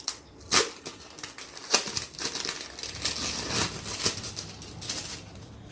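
Plastic packaging of processed cheese slices crinkling and rustling as a slice is peeled off its film and drawn out of the bag. There are two sharp crackles in the first two seconds, then a dense rustle through the middle.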